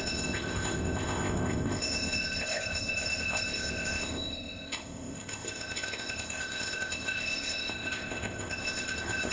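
Ship's alarm bell ringing steadily, the signal for the crew to go to their emergency stations, with brief breaks about four and a half and eight and a half seconds in.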